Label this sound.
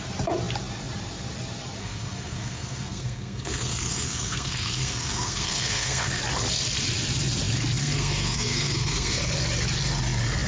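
tap water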